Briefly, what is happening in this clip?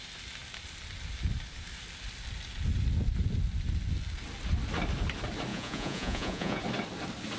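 Ground beef and thin-sliced onions sizzling on a hot flat-top griddle, a steady frying hiss.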